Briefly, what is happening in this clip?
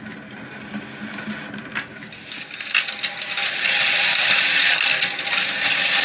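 Glass marbles rolling and clacking along the wire tracks and lift of a homemade marble machine: a constant stream of small clicks and rattles.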